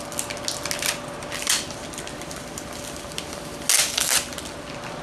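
Plastic snack wrapper crinkling as it is handled: scattered light crackles, a sharper crackle about one and a half seconds in, and the loudest two close together near four seconds in.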